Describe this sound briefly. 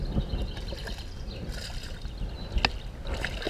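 Shallow stream water splashing and sloshing in uneven spurts as a freshly caught brown trout is grabbed by hand at the water's edge, with two sharp clicks along the way. Later it settles to the quieter, steady trickle of the stream.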